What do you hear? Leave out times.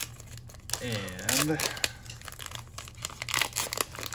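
Foil wrapper of a Japanese Pokémon card booster pack being torn open and crinkled by hand: dense, irregular crackling throughout.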